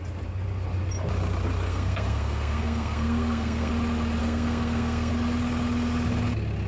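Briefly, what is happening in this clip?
JCB 3DX backhoe loader's diesel engine running steadily as the machine drives.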